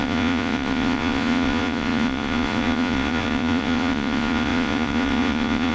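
Steady low hum over an even hiss: room tone, with no clicks or other events.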